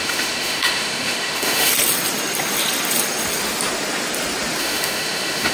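Steady rush of flowing stream water, with one sharp knock about half a second in and a fainter one near the end.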